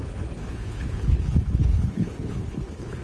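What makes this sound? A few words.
wind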